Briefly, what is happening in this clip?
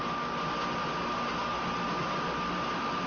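Steady running noise of a fire patrol rail vehicle rolling along the track: engine and rolling noise with a constant high whine over it.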